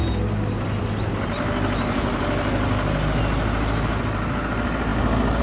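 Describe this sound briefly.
Camper van driving by, a steady engine and road rumble.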